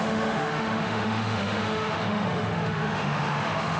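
Engines of several Tuners-class budget compact race cars running together at racing speed around an oval track. The sound is loud and steady throughout.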